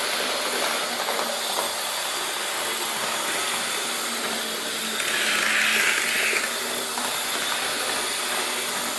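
Hornby Class 466 model electric multiple unit running on its track: a steady motor whir and the sound of wheels on the rails. It grows louder for about a second around five seconds in as the unit passes close by.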